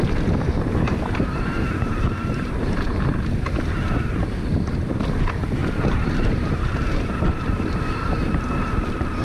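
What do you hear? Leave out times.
Riding an electric mountain bike (Cube Stereo Hybrid 140) along a rough dirt trail: continuous rumble of tyres and frame over the ground and wind buffeting the camera microphone, with a faint steady whine from the e-bike's motor coming and going.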